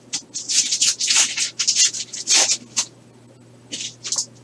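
Trading cards and foil pack wrappers rustling and sliding as hands handle them, in a run of short dry scrapes for a few seconds, then two more about four seconds in.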